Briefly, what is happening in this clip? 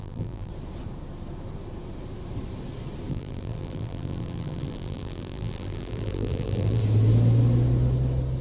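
A large vehicle wading through floodwater passes close alongside.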